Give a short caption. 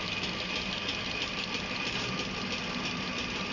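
Zexel six-cylinder in-line diesel injection pump running on a test bench, a steady mechanical hum with a pulsing low beat and a metallic rattle, while its fuel delivery is being calibrated.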